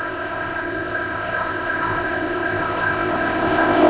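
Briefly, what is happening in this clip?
Loaded grain train hauled by Aurizon diesel locomotives approaching, a steady low drone from the lead locomotive growing as it nears.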